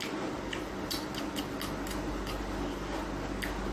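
A mouth chewing a bite of raw eggplant: faint, irregular crisp clicks of the chewing, about ten in a few seconds, over a low steady hum.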